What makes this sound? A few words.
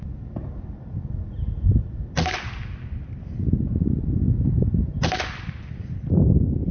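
air rifle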